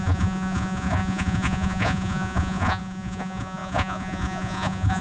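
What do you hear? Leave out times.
Players' voices calling across an outdoor football pitch over a steady low rumble.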